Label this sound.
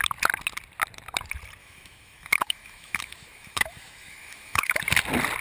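water splashing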